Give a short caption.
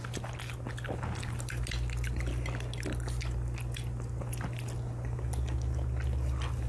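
Close-miked chewing and biting: two children eating roasted chicken wings and rice, with small wet mouth sounds and occasional light clicks of cutlery on plates, over a steady low hum.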